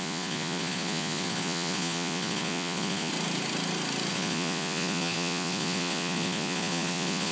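Small gasoline engine of a pressure washer driving a sewer jetter, running steadily under load.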